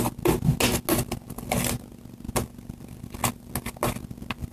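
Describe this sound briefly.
Shaving-cream slime being kneaded and stretched by hand, giving irregular clicks and crackles throughout.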